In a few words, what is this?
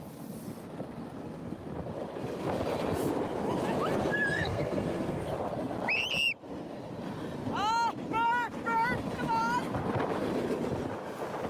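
freight train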